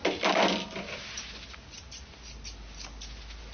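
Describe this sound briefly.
Grooming shears snipping quickly through a toy poodle puppy's coat in rapid runs of short clicks.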